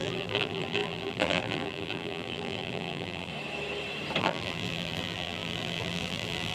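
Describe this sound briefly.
Heavy diesel machinery running steadily, its engine pitch shifting a little now and then, with several sharp metallic clanks and knocks over the top.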